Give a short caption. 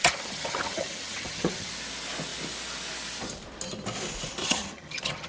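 A steady hiss with a few sharp clicks as blueberries in a glass measuring cup are handled.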